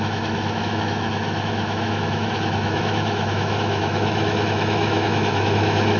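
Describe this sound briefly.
John Deere 6210R tractor's six-cylinder diesel running under load while pulling a Pöttinger Terradisc 4000 disc harrow through tilled soil. The sound grows steadily louder as the tractor approaches.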